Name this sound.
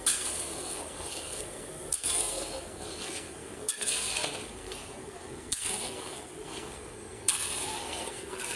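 spatula scraping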